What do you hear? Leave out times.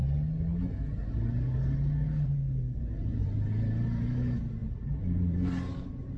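Turbocharged Abarth engine heard from inside the cabin, accelerating with its note rising and dropping back at each gear change.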